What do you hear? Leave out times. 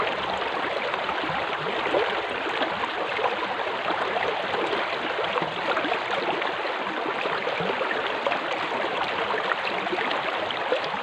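Water rushing steadily along an open metal-plate aqueduct flume, a continuous even rush of flowing water.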